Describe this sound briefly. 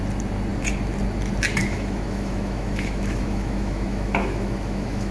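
Boning knife cutting and scraping along the bone of a raw wild boar leg on a plastic cutting board: scattered short clicks and ticks, about seven.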